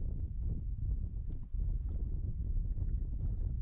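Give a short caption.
Wind buffeting the camera microphone: a loud, steady low rumble, with a few faint clicks.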